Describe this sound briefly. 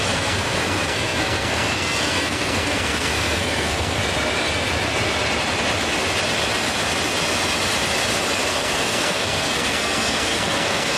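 Intermodal freight train cars rolling past: a loud, steady rumble of steel wheels on the rails.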